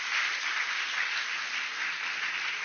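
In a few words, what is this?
applause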